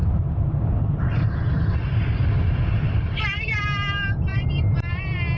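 Steady low rumble of car cabin noise, with high-pitched excited voices over it from about three seconds in.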